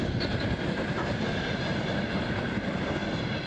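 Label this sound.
passenger train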